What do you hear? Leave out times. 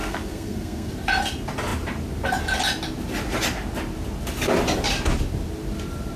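Dishes clattering and clinking: a string of irregular knocks, two of them with a short ringing clink.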